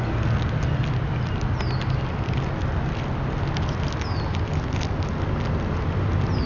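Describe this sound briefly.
Steady rumble of road traffic.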